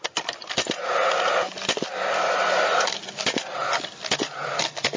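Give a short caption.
Gas-powered fencing staple gun firing staples into a wooden fence post through the wire.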